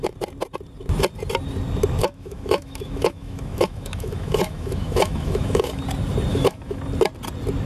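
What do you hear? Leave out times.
A knife tapping and chopping on a hard plastic lid used as a cutting board.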